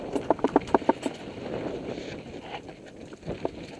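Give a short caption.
Mountain bike rattling and clattering down a rocky trail: tyres rolling and crunching over rock, with a quick run of sharp knocks and chain slap as it drops over ledges.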